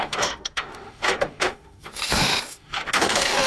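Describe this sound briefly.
Heavy steel tow chain clinking and rattling link against link as it is handled and hooked onto a lawn tractor's front end, in bursts with short pauses between them.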